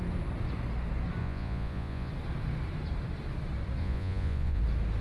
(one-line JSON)
{"title": "Nuzhong Rd., Yilan City - Traffic Sound", "date": "2014-07-27 09:42:00", "description": "In front of the convenience store, Traffic Sound, At the roadside\nSony PCM D50+ Soundman OKM II", "latitude": "24.75", "longitude": "121.76", "altitude": "10", "timezone": "Asia/Taipei"}